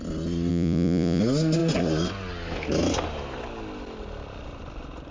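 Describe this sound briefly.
Dirt bike engine revving.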